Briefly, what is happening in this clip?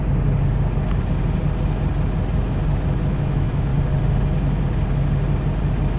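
Steady low hum of a car's engine running, heard from inside the cabin.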